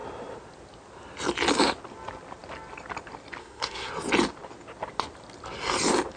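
Wide saucy noodles slurped up with chopsticks: three loud slurps, about two seconds apart, with chewing between them.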